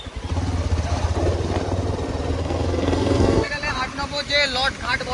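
Motorbike engine running steadily while riding, a low even hum that stops abruptly a little under three and a half seconds in; voices follow.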